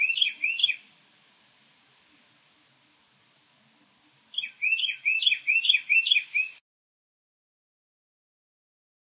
bird tweets 01
A bird tweeting.
bird, tweet